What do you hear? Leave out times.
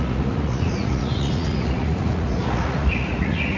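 Small birds chirping again and again over a steady low rumble of outdoor background noise.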